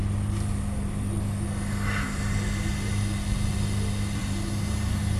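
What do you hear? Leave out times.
Hot-air rework gun blowing onto a laptop motherboard to desolder capacitors.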